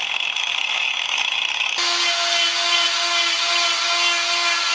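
A rough power-tool grinding noise on wood. About two seconds in it cuts to a flexible-shaft rotary carving tool running with a steady whine as its bit works the cedar figure.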